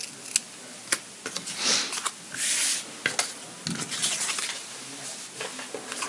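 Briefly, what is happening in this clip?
Small scissors making short snips in white cardstock while fussy-cutting a stamped image, with paper scraps rustling and sliding on a cutting mat.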